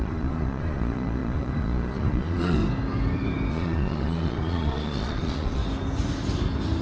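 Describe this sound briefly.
Steady low hum and rumble of a stationary Konstal 114Na tram, heard from inside.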